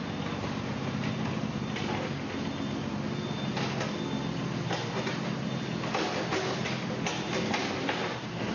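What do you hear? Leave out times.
Diesel engines of loaded six-wheel dump trucks running at low speed on a rutted dirt track.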